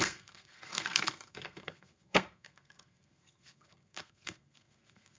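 Oracle cards being handled: two rustling shuffles of a deck, then a card slapped down sharply about two and a half seconds in, followed by a few light taps.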